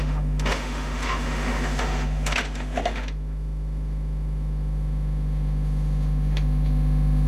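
Clicking and rattling of a Kenwood XD351 mini hi-fi's CD carousel tray as it is pushed shut by hand, over a steady low hum. After about three seconds the clatter stops, and the hum, with a faint higher whine, carries on and slowly grows louder.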